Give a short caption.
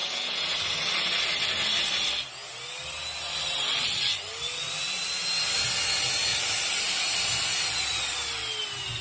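Handheld electric angle grinder with a cutting disc cutting a chase into a brick wall: a loud, continuous gritty whine of the disc in the brick.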